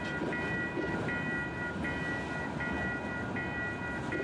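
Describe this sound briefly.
Freight train passing over a level crossing: the boxcar wheels rumble and clatter on the rails while the crossing's warning bell rings steadily.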